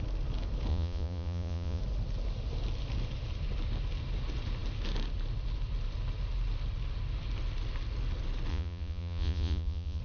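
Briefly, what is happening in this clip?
Wind buffeting the microphone of a moving camera: a steady, heavy low rumble with scattered short clicks and crackles over it.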